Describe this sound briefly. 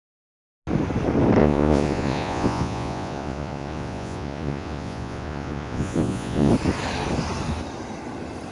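Vehicles driving along a road.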